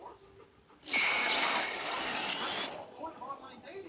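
A loud hissing noise burst from the movie trailer, played through the phone's small speaker, starts suddenly about a second in and cuts off nearly two seconds later, followed by faint trailer voices.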